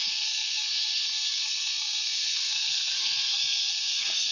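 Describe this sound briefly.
Steady, even high-pitched drone of forest insects filling the background.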